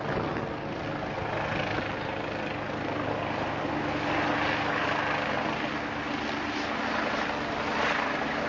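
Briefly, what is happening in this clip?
Police helicopter flying overhead: a continuous rotor thrum and turbine tone that stays steady throughout, shifting slightly in pitch and loudness as it passes over.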